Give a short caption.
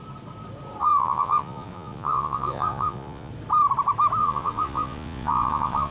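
Zebra dove (perkutut) cooing in its cage.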